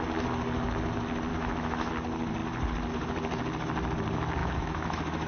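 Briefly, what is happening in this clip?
Electrically driven Robinson R44 helicopter hovering low and moving off, its rotors running with steady, unbroken blade noise and a steady hum beneath.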